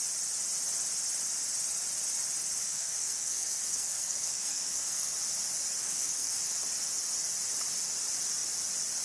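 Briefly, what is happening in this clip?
Dense, steady chorus of insects, a continuous high-pitched hiss.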